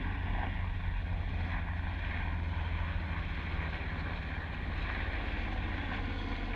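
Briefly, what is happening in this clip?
Propeller-driven military aircraft flying over.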